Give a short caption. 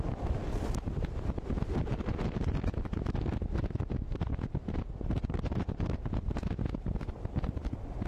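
Car driving across frozen lake ice.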